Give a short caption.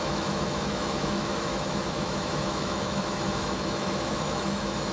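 Jet aircraft cockpit noise: engine and rushing airflow heard from inside the cockpit, an even loud hiss with steady humming tones beneath it and no change in pitch.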